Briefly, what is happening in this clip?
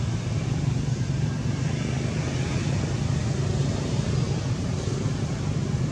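Steady low hum under an even hiss of outdoor background noise, with no distinct events.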